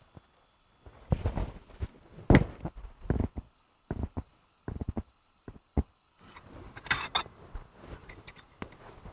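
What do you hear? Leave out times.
Crickets chirring steadily, with a string of close knocks, clatters and rustles from small camping gear being handled.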